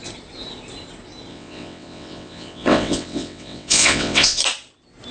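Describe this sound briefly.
Aluminium can of non-alcoholic beer being opened.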